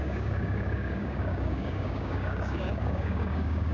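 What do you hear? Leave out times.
Lifeboat horns sounding over a steady low rumble.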